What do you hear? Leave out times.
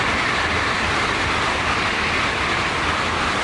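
Tokaido Shinkansen bullet train passing through the station at speed without stopping.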